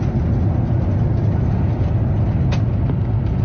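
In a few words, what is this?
airliner landing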